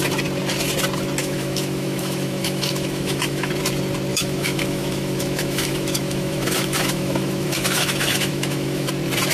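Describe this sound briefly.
Irregular scraping, rustling and clicking as the tough skin of a triggerfish is pulled and peeled by hand on a wooden chopping block, with a few sharp knocks on the block, over a steady low hum.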